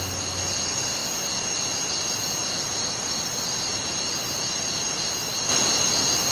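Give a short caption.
A faint, steady chorus of night insects chirping high-pitched with a slight pulse.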